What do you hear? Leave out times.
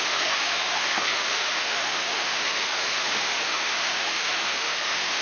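Steady rush of running water, even and unbroken.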